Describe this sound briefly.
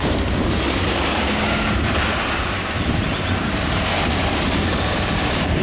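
Road traffic.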